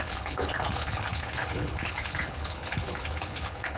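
Besan sev frying in hot oil in a steel kadhai: a steady crackling sizzle, with occasional clicks of the metal spoon against the pan as the strands are stirred.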